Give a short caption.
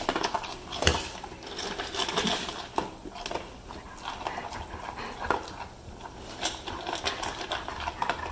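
Golden retrievers eating dry kibble from stainless steel bowls: irregular crunching and chewing with scattered clicks of food against the metal.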